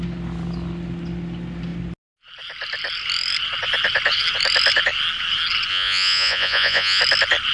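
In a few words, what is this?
frog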